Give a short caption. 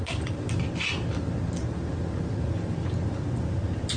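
Eating sounds from a mukbang: a metal spoon clicking against a plate and teeth, with mouth clicks and smacks from chewing taco and tortilla chips.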